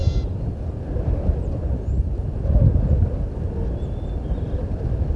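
Gusty low rumble of wind buffeting an outdoor microphone. A short bird call rich in overtones comes near the start, and a few faint high chirps come later.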